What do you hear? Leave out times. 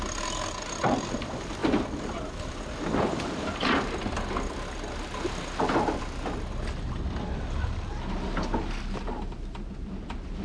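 Sailing yacht's engine running steadily under a low rumble.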